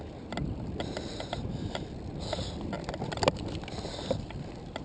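Handcycle being cranked along a paved road: tyre and road rumble with a steady run of ticks from the chain and chainrings, about three a second, and one sharp knock about three and a half seconds in.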